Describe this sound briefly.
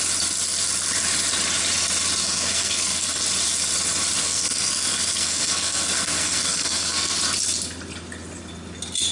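Water running from a sink tap over a belt buckle, rinsing off a Bar Keepers Friend paste.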